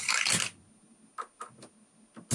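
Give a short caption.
Small neodymium magnet balls clicking and snapping together as sheets of them are handled and pressed into place. The clicks come sharp and irregular.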